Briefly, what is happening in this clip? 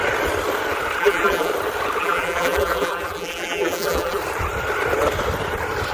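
Electric RC monster truck driving across wood chips.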